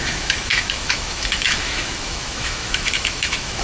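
Computer keyboard being typed on: a run of light, irregular key clicks.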